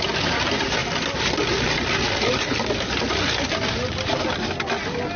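Steel spoon rapidly scraping and clinking against a stainless steel pot as crisp fried papdi are tossed in masala, a continuous clatter of small metallic clicks and crunches.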